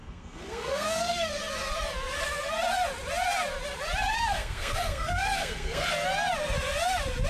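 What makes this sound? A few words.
quadcopter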